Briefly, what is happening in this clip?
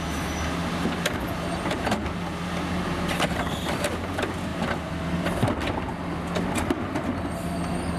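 Garbage truck with a Heil front loader and Curotto Can cart grabber: its engine runs steadily, the note swelling and easing several times, with frequent clanks and knocks from the cart-handling gear.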